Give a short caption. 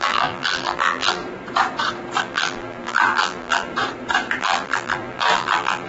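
Scissors snipping through a sheet of P320 silicon carbide sandpaper to cut out a round disc.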